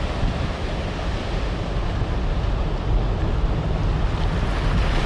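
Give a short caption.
Ocean waves washing over rock shelves, with wind rumbling on the microphone.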